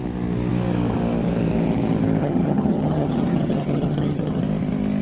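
A motorcycle engine running steadily at idle, with faint voices over it.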